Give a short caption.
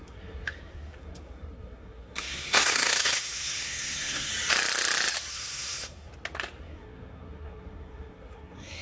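Several long bursts of a hissing, whirring power tool over a steady low hum; during some bursts a whine falls in pitch as the tool runs.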